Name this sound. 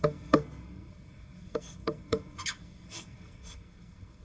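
cockatiel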